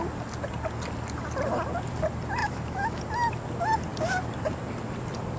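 Three-week-old Vizsla puppies giving a string of short, high squeaks and whimpers while feeding at a pan of puppy mush, most of them bunched in the middle, over a steady low hum.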